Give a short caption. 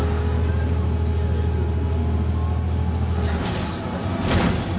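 Volvo B6 LE bus's six-cylinder diesel engine heard from inside the saloon while the bus is under way, its drone rising and falling in pitch as it pulls through the gears.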